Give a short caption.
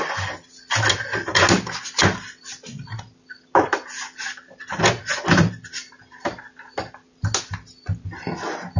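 Irregular clicks, knocks and short scrapes of black sheet-metal trim pieces being slid and pressed into place by hand around a stovepipe ceiling support box.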